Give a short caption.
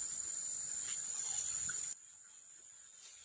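Rainforest insects calling in a steady high-pitched drone.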